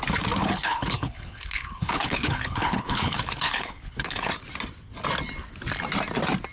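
Pieces of scrap metal clanking and clinking as they are rummaged through and handled, in a quick, uneven run of knocks.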